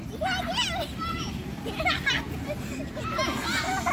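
Young children's high-pitched shouts and squeals while running about at play, in three short bursts, over a steady low background rumble.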